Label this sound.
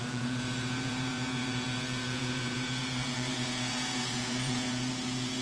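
lawn mower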